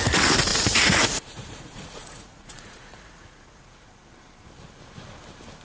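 Soft crunching steps in snow with outdoor noise for about a second and a half, then an abrupt cut to near silence.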